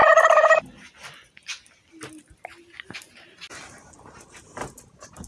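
A loud, high-pitched whine with a wavering edge that ends about half a second in. After it come faint rustles and small clicks.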